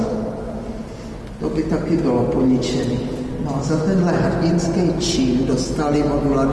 Gorlice, Vysehrad fortification underground system, Prague, Czech Republic - Inside the Gorlice
Excursion to the underground defense system of Vysehrad fortification. The Gorlice underground hall served in 18.century as a gathering place for troops, ammunition and food store. In recent history served as well as a bomb shelter and place to store vegetable - probably potatoes.
6 April 2012